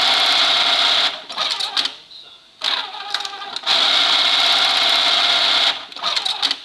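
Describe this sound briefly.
Dürkopp 578 eyelet buttonhole machine sewing round eyelets.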